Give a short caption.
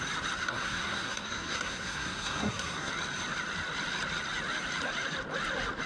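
Spinning fishing reel being cranked steadily, its gears whirring as line is reeled in.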